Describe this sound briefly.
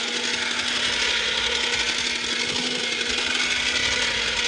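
Dapol reproduction of the Louis Marx Dalek toy driving along under its own power: the steady whirring rattle of its battery-driven motor and gears.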